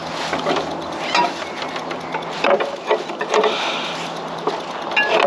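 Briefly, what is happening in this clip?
Steel rebar being bent into stirrups on a manual bending tool.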